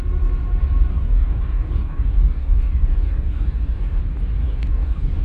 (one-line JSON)
{"title": "UAM Campus UAM Morasko - buzz around the campus", "date": "2014-11-11 12:55:00", "description": "(binaural)\nsoundwalk around the campus of the UAM. the area is packed with various power generators and transformers. it's impossible to find a place around the campus where one doesn't hear the electric buzz of machinery and power circuits. a raft from one mass of drone into another. around 3:30 i'm walking by a bunch of trees. the rustle of leaves pierces through the electric rumble.", "latitude": "52.47", "longitude": "16.92", "altitude": "94", "timezone": "Europe/Warsaw"}